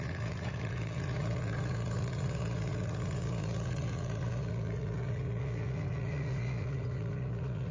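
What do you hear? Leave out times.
Sonalika mini tractor's diesel engine running at a steady, constant speed under load as it pulls a seed planter. The note holds even throughout.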